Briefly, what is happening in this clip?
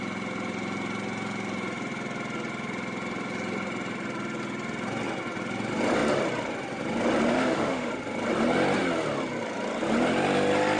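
Small scooter engine idling steadily.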